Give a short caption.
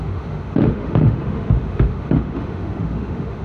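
Aerial fireworks shells bursting.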